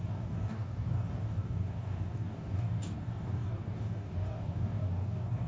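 Steady low hum with faint noise above it, and a couple of faint light clicks, about half a second in and about two and a half seconds in.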